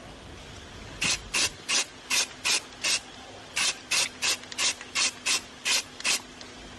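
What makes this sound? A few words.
spray can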